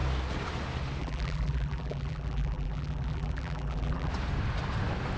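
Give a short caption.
2018 Jeep JL Wrangler driving along a dirt off-road trail: a steady low rumble of engine and tyres under a wash of wind noise.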